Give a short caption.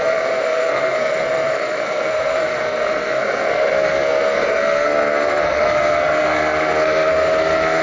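Honda NSR150's single-cylinder two-stroke engine running while the bike rides slowly in traffic.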